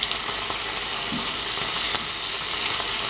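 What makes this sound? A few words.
frying bacon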